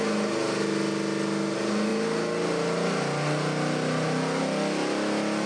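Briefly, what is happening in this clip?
Ford 427 Windsor stroker V8 with Holley multi-port fuel injection running on an engine dyno.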